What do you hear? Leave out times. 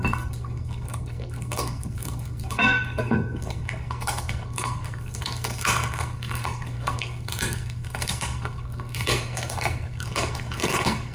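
Dogs crunching and chewing hard food off ceramic plates.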